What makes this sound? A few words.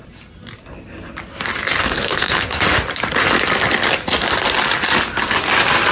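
plastic bag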